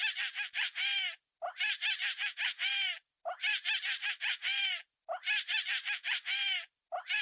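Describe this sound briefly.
Monkey laughing: a rapid run of about eight to ten high-pitched chattering calls.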